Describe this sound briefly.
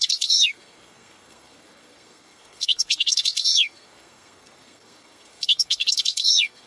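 European goldfinch singing.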